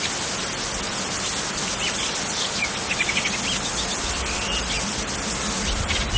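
Nature ambience: small birds giving short chirps and quick trills now and then, over a steady high insect hum. About five and a half seconds in, a low rumble swells up and grows louder to the end, becoming the loudest sound.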